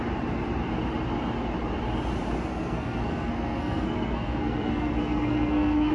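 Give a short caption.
Seoul Subway Line 5 electric train pulling out of the station. Its inverter-driven traction motors whine in several tones that glide upward in pitch and grow louder as it accelerates.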